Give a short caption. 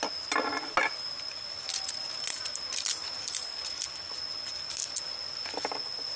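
A cleaver knocking on a wooden cutting board as ginger and garlic are cut.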